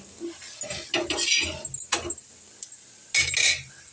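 A perforated steel spatula scraping and clinking against a flat tawa as a besan chilla is lifted and flipped: a few short scrapes, the loudest near the end.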